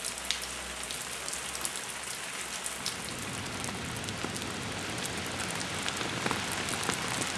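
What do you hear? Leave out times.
Steady rain pattering on a surface, with many separate drops ticking through it.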